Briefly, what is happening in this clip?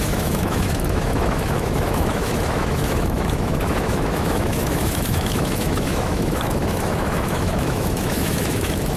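Off-road jeep driving along a dirt track: steady engine and vehicle noise mixed with wind buffeting the microphone, loud and unbroken.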